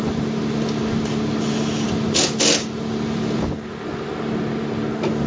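A steady low hum, with a few short metallic clicks and clinks from hand work on the golf cart's front suspension with a cordless impact driver and bolts, two sharper ones about two and a half seconds in.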